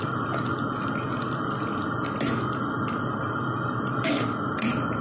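A spoon stirring thick fava-bean purée in an aluminium pot, with a handful of short sharp clicks as the spoon knocks against the pot.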